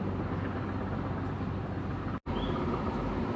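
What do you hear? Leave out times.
Steady low diesel drone of a harbour tugboat running under way.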